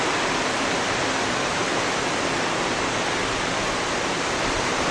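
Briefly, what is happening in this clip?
Heavy rain falling steadily, a continuous even hiss of a downpour.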